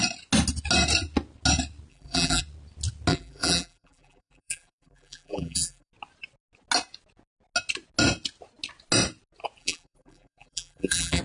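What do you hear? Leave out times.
Metal spoon and fork clinking against a plate and bowl while eating: irregular sharp clinks, some in quick bunches, with short quiet gaps between.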